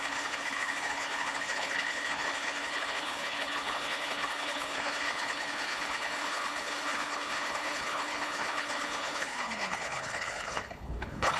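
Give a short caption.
Electric blender running at speed, blending tamarind pulp with sugar and spices into chutney, a steady motor whine.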